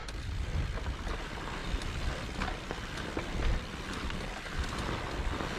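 Wind buffeting the camera microphone while an e-mountain bike rolls over a dirt trail, with a steady rumble of tyres on the ground and scattered clicks and rattles from the bike.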